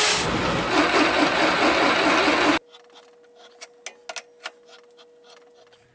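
A bandsaw cuts through a 25 lb cast-iron hex dumbbell, a steady grinding hiss that changes texture about half a second in and stops abruptly about two and a half seconds in. Then it is near quiet, with a few faint clicks as a 1-inch NPT tap is turned by hand with a wrench.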